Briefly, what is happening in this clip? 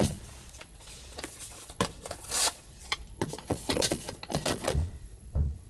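A tabletop being wiped by hand, with long stretches of rubbing strokes across the surface between bouts of clicks and rustles from handling small items.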